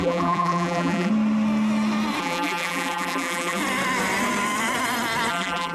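Several radio-controlled racing boats' engines running at high revs together, their pitches wavering against one another as they race.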